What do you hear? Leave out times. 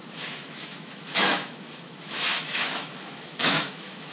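Pertex nylon shell of a pile-lined smock rustling and swishing as it is pulled and adjusted on the body.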